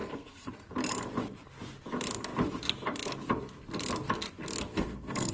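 Socket ratchet wrench on an extension clicking in quick, irregular runs as it is swung back and forth to undo a loose body bolt.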